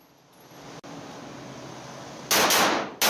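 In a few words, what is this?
pistol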